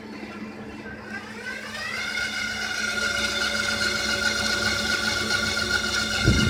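Electric feed motor of a Sir Meccanica WS2 portable line-boring machine running up to speed: a whine that rises in pitch about one and a half seconds in, then holds steady, over a constant low hum. A low thump near the end.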